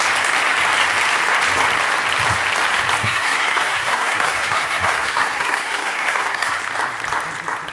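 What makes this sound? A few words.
audience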